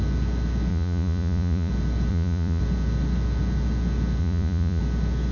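Steady low electrical hum with a constant hiss over it, unchanging throughout: mains hum and background noise in the audio feed, with no voices or singing.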